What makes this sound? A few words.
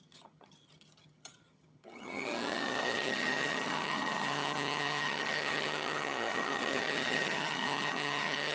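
vacuum cleaner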